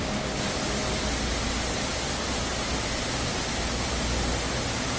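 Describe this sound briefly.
Steady, even rushing of artificial waterfalls pouring into a large indoor aquarium tank.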